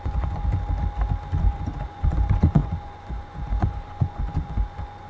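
Typing on a computer keyboard: a quick, irregular run of keystrokes heard as dull low knocks, stopping shortly before the end.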